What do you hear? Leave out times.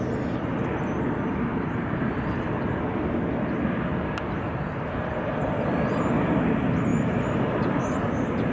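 Boeing 737-800 airliner's CFM56 turbofan engines on final approach.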